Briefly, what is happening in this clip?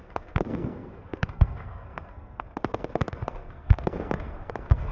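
Professional fireworks display.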